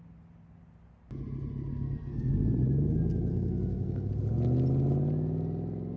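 GMC Sierra pickup fitted with an aftermarket exhaust and a new 4-inch dual exhaust tip, accelerating hard away. Its exhaust note rises twice, then drops in pitch and fades as the truck drives off. A quieter steady exhaust drone before it cuts off abruptly about a second in.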